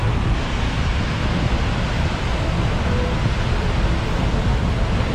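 A tall waterfall heard close up from behind its falling curtain of water, a steady, even rush of water plunging into the pool below.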